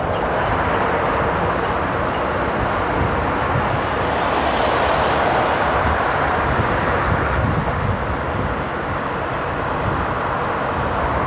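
Motorcycle riding at speed in traffic: a steady rush of wind and road noise on the bike-mounted microphone, with the engine running under it.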